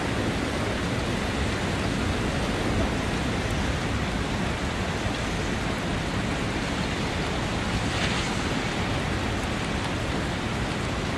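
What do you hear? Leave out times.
Steady rain falling, an even hiss that holds its level throughout, with a few brief louder moments spread through it.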